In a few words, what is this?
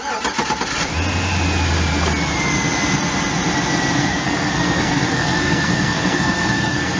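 truck engine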